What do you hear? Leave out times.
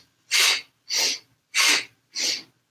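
Quick, forceful rhythmic breathing in and out, exhaling through the nose, in time with left-right seated twists of a Kundalini kriya.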